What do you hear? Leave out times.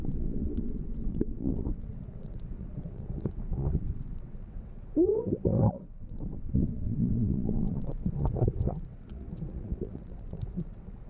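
Water noise heard through an underwater camera: a dense low rumble of moving water and bubbles with faint crackling on top.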